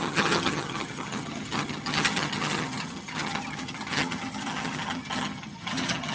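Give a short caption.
Crowd of children and adults chattering, over a steady low rumble and many short knocks and crackles.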